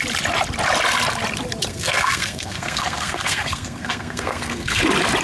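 Irregular splashing and squelching of shallow muddy water and wet mud, with louder bursts about half a second in and near the end.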